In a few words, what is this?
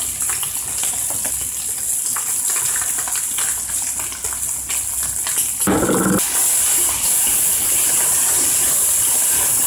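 frying food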